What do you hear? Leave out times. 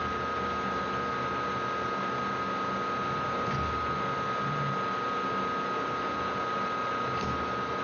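Benchtop milling machine running steadily with a constant high whine from its spindle drive while a chamfer tool cuts a small chamfer on drilled holes, with a few faint ticks along the way.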